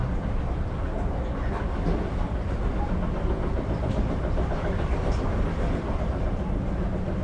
Klaipėda, Lithuania, on a pier - Klaipėda, Lithuania, on a pier's stones
5 May 2016, ~18:00